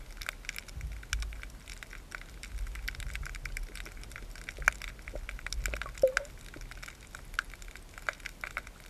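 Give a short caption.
Underwater ambience heard through a submerged camera: a steady, irregular crackle of sharp clicks over a low rumble of moving water.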